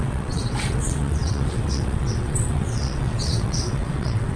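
Small birds chirping faintly: a scattered run of short, high, falling chirps, a few each second, over a low steady room hum.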